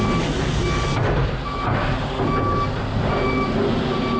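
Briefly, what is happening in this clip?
Telescopic handler's diesel engine running under load.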